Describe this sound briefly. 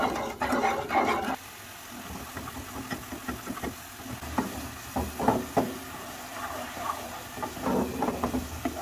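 A wooden spoon stirring sugar syrup in a metal saucepan over a gas flame, with irregular scraping strokes over the steady hiss of the bubbling syrup.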